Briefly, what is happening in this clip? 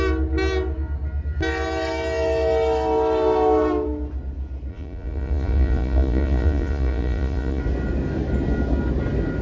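Locomotive horn of the Canadian Pacific Holiday Train sounding at a grade crossing.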